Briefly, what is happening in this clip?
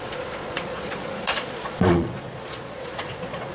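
Small metallic clicks and ticks of a nut being fitted and a screw being driven home with a screwdriver on a vacuum cleaner motor's housing.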